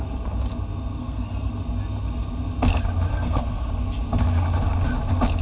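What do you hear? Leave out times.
Cabin noise of a turboprop airliner on final approach: a steady low engine and propeller drone.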